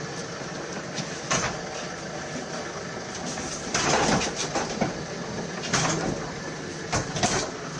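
Clanks and rattles of a metal stretcher trolley carrying an infant incubator as it is pushed into an ambulance: a few sharp knocks, with a longer rattling clatter about four seconds in, over a steady hiss.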